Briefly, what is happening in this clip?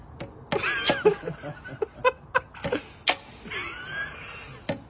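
Claw hammer knocking against a nail in a timber post, swung by thrusts of the hips.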